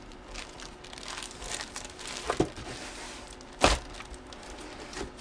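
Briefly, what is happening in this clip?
Clear plastic sleeve crinkling and rustling as a jersey is handled and slid into it, with scattered small clicks.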